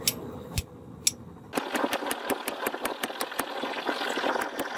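Hammer blows on red-hot steel rebar over an anvil: three separate strikes, then from just under two seconds in a rapid, even run of blows about five a second, over a steady hiss.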